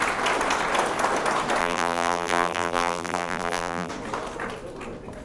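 An audience applauding, many hands clapping densely, dying down near the end.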